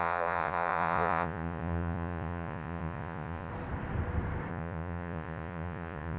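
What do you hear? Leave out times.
Air-band radio chatter.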